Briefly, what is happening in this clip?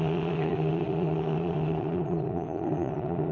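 A 26-seat aluminium jet boat running at speed through rough water: a steady engine drone over the rush of spray and wind, with a few short knocks as the hull meets the chop.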